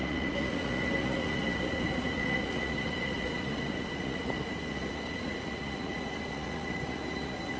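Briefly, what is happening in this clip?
Southeastern Class 375 Electrostar electric multiple unit slowing into the platform: the traction motor whine falls steadily in pitch as it brakes, over steady high electrical whines and the running noise of the wheels on the rails.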